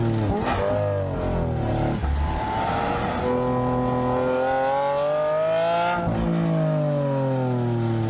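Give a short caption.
Lamborghini Aventador's V12 engine under hard acceleration, heard from the driver's seat. After a rougher stretch of engine and road noise, it revs repeatedly, the pitch climbing and dropping over and over.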